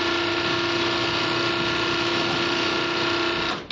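Industrial sewing machine running steadily with a constant whine while sewing a back pocket, then stopping suddenly near the end.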